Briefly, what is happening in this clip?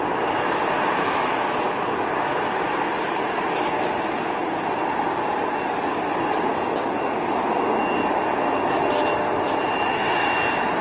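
Airliner jet engines running on the runway.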